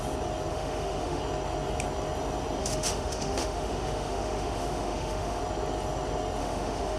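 A steady machine hum with one constant tone fills the room throughout, with a few faint clicks around two and a half seconds in.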